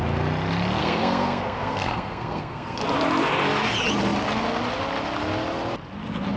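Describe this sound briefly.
Performance cars accelerating away one after another.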